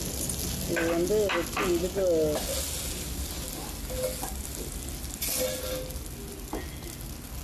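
Food sizzling in a hot pan while it is stirred. A short wavering tone sounds between about a half and two and a half seconds in.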